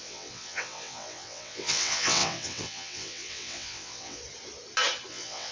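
Spoon and stainless steel pot knocking and clinking, with a cluster of knocks about two seconds in and one sharp knock, the loudest, about five seconds in.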